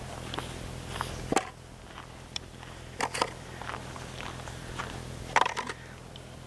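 Footsteps crunching on packed snow: a few irregular crunchy steps, the loudest near the middle and just before the end.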